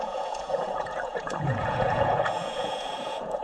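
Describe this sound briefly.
Scuba breathing heard underwater.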